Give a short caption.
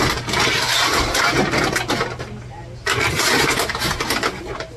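Plastic snack bags crinkling and rustling, with light knocks of cardboard boxes being handled.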